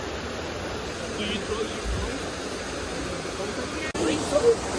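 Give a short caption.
Trevi Fountain's water cascading into its basin: a steady rush of falling water.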